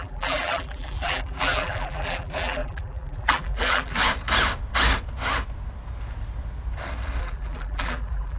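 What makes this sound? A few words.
cordless drill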